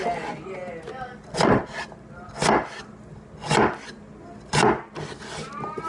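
A heavy 8-inch, quarter-inch-thick fixed-blade knife chopping red potatoes on a wooden cutting board. There are four sharp chops about a second apart, the blade striking the board with each cut.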